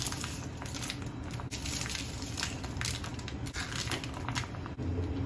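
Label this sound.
food handling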